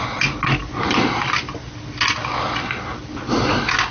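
A handful of faint, sharp clicks and light taps, unevenly spaced, from hands handling a red hook-up wire as it is hooked onto a switch terminal.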